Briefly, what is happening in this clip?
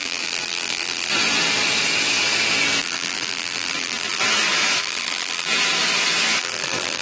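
Small corded power tool with a round pad running steadily against a plastic headlight lens.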